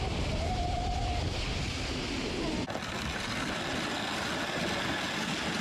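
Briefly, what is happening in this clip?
Wind rushing over a sled-mounted camera's microphone and runners scraping over snow on fast downhill sled runs.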